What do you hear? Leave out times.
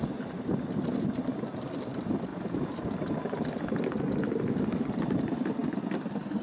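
Small wheels of electric scooters rolling over concrete paving slabs at riding speed: a continuous rough rumble, with a sharp knock here and there as the wheels cross joints and bumps.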